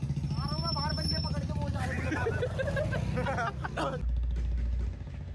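A vehicle engine runs steadily under some talking and fades out about three and a half seconds in. Then wind buffets the microphone twice near the end.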